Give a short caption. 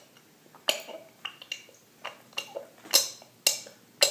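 A toddler drinking from a plastic cereal bowl tipped up to her mouth.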